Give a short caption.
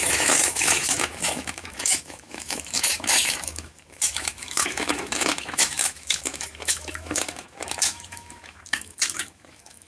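Close-up eating of seafood boil: crab and shrimp shells cracking and tearing by hand, with chewing.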